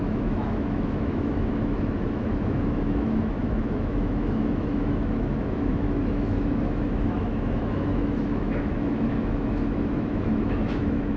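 Inside an R160A subway car running on the track: a steady rolling rumble with a constant low hum, and a faint click near the end.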